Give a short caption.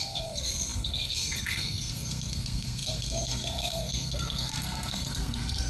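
Birds chirping continuously in the background.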